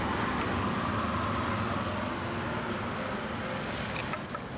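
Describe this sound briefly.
Street traffic noise with vehicles passing.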